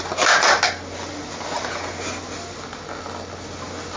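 Wooden cut-out letters clicking against each other and the wooden compartment box as one is picked out: three sharp clicks in the first second, then only faint room noise.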